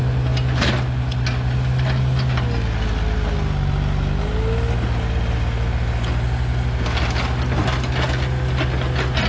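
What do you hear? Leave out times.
Komatsu PC15 mini excavator's diesel engine running at work, its note shifting up and down several times, with a whine gliding up and down over it and scattered clanks and rattles.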